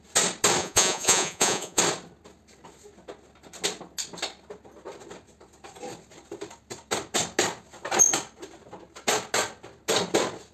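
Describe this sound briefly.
Hammer blows on the sheet-metal casing of a fan coil unit, in runs of quick strikes broken by short pauses, as the unit is knocked apart for scrap.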